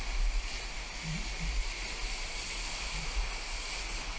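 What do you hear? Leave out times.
Whitewater rapids rushing close around a paddleboard running through them, a steady wash of churning river water. Under it is an uneven low rumble of wind buffeting the camera microphone.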